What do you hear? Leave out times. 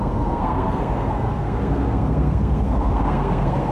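Steady outdoor noise of surf breaking on a rocky shore, mixed with traffic on the coastal highway.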